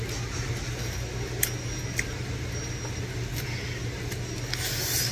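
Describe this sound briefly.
Steady low hum of the store room.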